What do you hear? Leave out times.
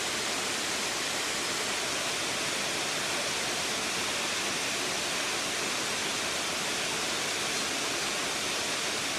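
Kravica waterfall: the steady rush of water pouring over the falls, even and unchanging in level.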